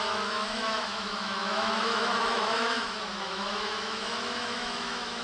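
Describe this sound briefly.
JJRC X1 quadcopter's brushless motors and propellers whirring in flight, the pitch rising and falling as the throttle is worked.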